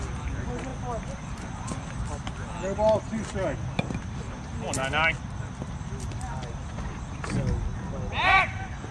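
Short shouted calls from young players and spectators around a youth baseball diamond, several separate high-pitched shouts with pauses between them, over a steady low outdoor rumble.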